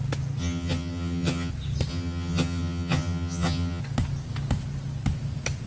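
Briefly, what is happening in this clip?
Blade chopping a green bamboo stalk.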